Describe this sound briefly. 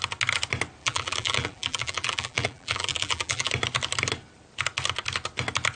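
Fast typing on a GK61 60% mechanical keyboard with Kailh Brown tactile switches and PBT keycaps.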